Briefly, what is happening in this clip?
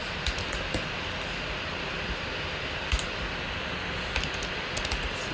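Typing on a computer keyboard: scattered key clicks at an uneven pace.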